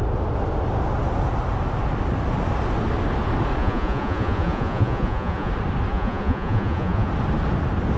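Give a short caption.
Car driving steadily along a road: constant engine and tyre noise.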